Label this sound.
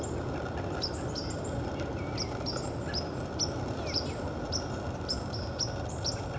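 bird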